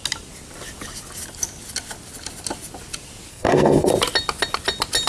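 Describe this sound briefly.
Small metal parts of an LED flood light fixture clicking and clinking as its cover plate is worked loose and taken off.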